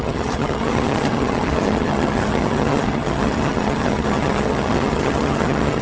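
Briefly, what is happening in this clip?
Digger derrick truck's diesel engine running steadily to drive the hydraulics while the boom is raised, with a steady hum.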